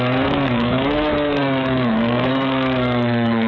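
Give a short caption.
Honda CBR1000RR (SC57) inline-four engine at racing revs, recorded on the bike.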